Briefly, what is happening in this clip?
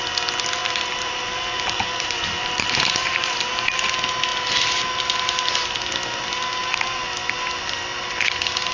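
Leister Uniplan hot-wedge welding machine running and welding a seam in polyethylene sheet: a steady motor whine with several pitches held, broken by scattered sharp crackles and clicks.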